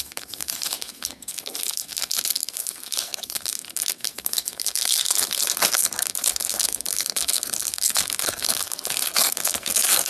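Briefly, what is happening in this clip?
Foil trading-card pack being torn open and crinkled by hand.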